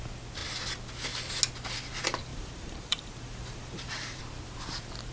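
Fountain pens being picked up off a cloth-covered table: soft rustling with a few light clicks of pen barrels, over a faint steady hum.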